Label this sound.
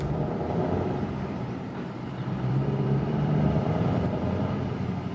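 truck engine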